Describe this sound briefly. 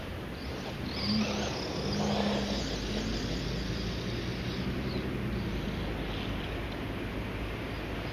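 Distant brushless-motor RC car running on grass.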